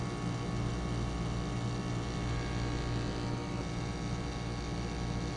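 ClimateMaster geothermal heat pump running in heating mode: a steady, unchanging mechanical hum of several low tones.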